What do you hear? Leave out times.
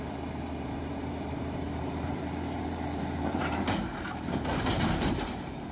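Excavator's diesel engine running steadily, with scattered knocks and clanks of the machine at work.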